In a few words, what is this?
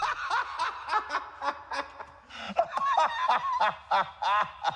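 laughter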